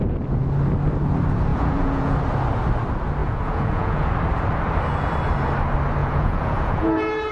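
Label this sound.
train horn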